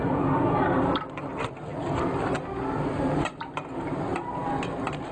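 Knife cutting rolled chapatis on a steel plate: soft scraping and rustling, with a few sharp clicks as the blade knocks the metal at an uneven pace.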